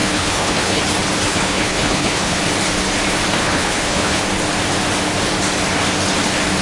Fontoy, France - Havange schaft
Very busy and noisy ambience below the Havange schaft. The pumps are turning hard and there's a powerful downfall of water.